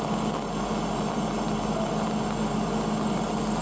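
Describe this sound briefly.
An engine idling steadily, a low even hum that doesn't change.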